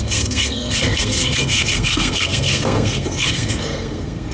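Paintbrush stroking paint onto cardboard: quick repeated scratchy strokes, about five a second, dying away near the end.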